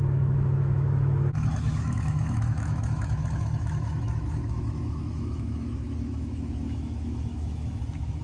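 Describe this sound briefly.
Chevrolet Camaro SS's V8 heard from inside the cabin while driving: a steady low drone with road noise.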